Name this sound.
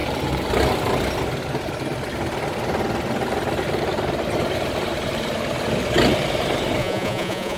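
boat engine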